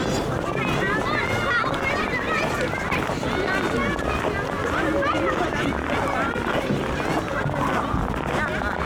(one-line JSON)
{"title": "Görlitzer Park, Berlin, Deutschland - snow walking, playground, sledge riders", "date": "2021-02-07 13:45:00", "description": "Berlin, Görlitzer Park, cold Winter Sunday afternoon, heavy snowing, walking into the park, a playground /w a small hill, many kids and parents riding sledges, Corona/Covid rules are paused...\n(SD702, Audio Technica BP4025)", "latitude": "52.49", "longitude": "13.44", "altitude": "36", "timezone": "Europe/Berlin"}